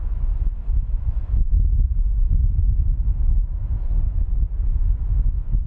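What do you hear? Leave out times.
A single compound bow shot.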